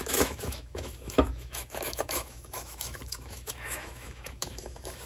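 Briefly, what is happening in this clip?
Close hand-work sounds on a shoe: irregular small scrapes, scratches and clicks, with tearing as the blue fabric layer is peeled from the sole edge, over a faint low hum.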